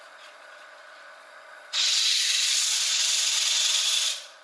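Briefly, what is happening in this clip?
Sandpaper held against an ash bowl spinning on a wood lathe, sanding between coats of sealer.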